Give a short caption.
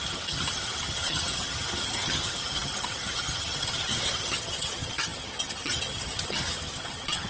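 Cooking over an open wood fire.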